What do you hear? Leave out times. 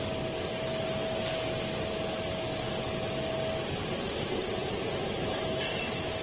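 Steady rush and hum of running air-conditioning and ventilation machinery, with a faint steady whine that drops out and returns several times. A few light taps and knocks come through, from handling the drain pipe.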